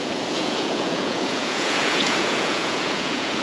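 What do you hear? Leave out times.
Surf breaking and washing up on a sandy beach, with wind buffeting the microphone.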